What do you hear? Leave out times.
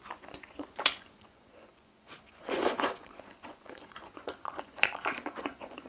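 Close-miked chewing and biting of grilled chicken hearts: dense, irregular mouth clicks.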